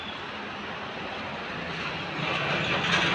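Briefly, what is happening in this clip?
Street traffic.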